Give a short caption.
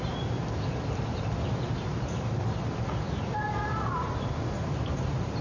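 Outdoor ambience: a steady low rumble with faint, scattered bird calls.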